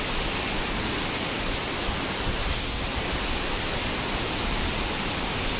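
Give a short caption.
Mountain stream water rushing steadily over rocks, an unbroken hiss that holds at the same level throughout.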